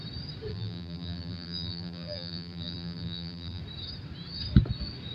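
Night insects chirping in a steady, high-pitched pulsing chorus, with a few faint bird calls. A single sharp knock sounds once, about four and a half seconds in.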